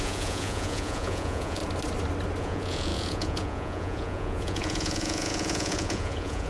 GHOST SHIP AMBIENCE
GHOST SHIP ATMOSPHERE
Deck of a ship on the high seas with ghostly sounds and rustling cables.
AMBIENTE DE BARCO FANTASMA
Cubierta de un barco en alta mar con sonidos fantasmales y crujidos de cables.
boat, creepy, ghost, nightmare, phantom, pirate, Ship, sinister, spectre, terrifying